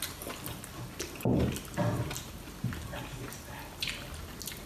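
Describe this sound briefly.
A metal fork clinking and scraping against a glass bowl in scattered light clicks.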